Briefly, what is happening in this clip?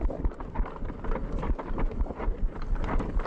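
Downhill mountain bike ridden fast over a dry dirt trail: tyres on dirt, a constant clatter and rattle from the bike over roots and bumps, and wind buffeting the microphone.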